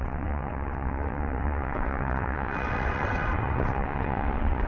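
Steady street traffic rumble from passing vehicles, with a brief faint higher engine tone about three seconds in.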